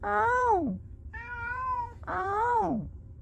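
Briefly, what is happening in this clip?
Ginger tabby cat meowing over and over.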